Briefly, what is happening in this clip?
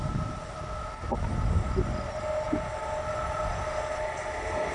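Approaching freight train of hopper wagons.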